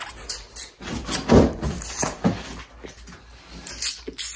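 Rustles and knocks from a phone being handled close up, with one louder thump about one and a half seconds in.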